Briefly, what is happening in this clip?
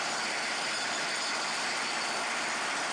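Loud, steady machinery noise that runs without pause or change in pitch.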